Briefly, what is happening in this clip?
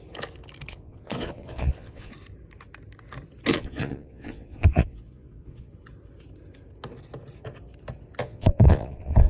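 Irregular clicks, snips and taps of scissors cutting the plastic ties that hold a toy dinosaur figure to its blister pack, with the plastic and card packaging rustling and knocking in between. There are a few louder clusters of knocks.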